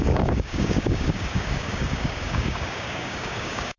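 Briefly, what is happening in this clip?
Wind buffeting the microphone.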